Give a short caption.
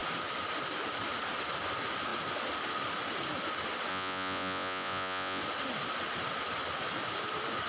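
Steady rush of water flowing along a small ditch, even and unbroken throughout.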